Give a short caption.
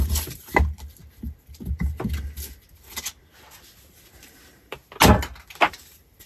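Firewood knocking and thudding as logs are pushed into the firebox of a whitewashed brick stove.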